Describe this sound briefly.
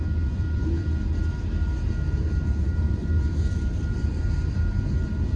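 Union Pacific manifest freight train rolling past at a grade crossing: a steady low rumble of covered hopper cars going by, with steady high tones over it.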